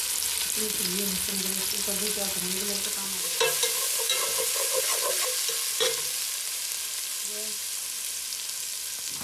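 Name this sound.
frying food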